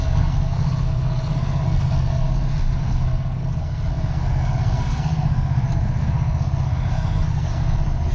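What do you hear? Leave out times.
Steady low rumble of a moving car, heard from inside its cabin: road and engine noise with a constant hum.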